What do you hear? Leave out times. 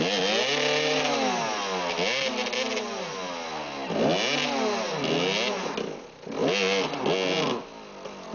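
Enduro motorcycle engine revved up and down over and over.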